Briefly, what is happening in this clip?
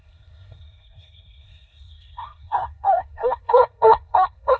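A wild turkey yelping close by.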